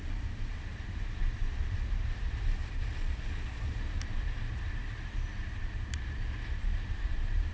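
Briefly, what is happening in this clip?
A 2001 Subaru Forester driving over sand and dirt, heard from a camera mounted outside on the driver's window: a steady low rumble of the car with wind buffeting the microphone.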